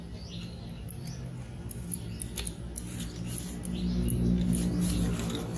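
Leaves and twigs rustling and crackling as a baby monkey clambers in a leafy tree: a run of short, sharp ticks, with a few faint high chirps. A low rumble grows louder about four seconds in.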